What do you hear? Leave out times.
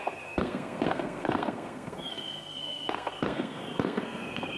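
Mascletà firecrackers going off in a dense, continuous barrage of loud bangs.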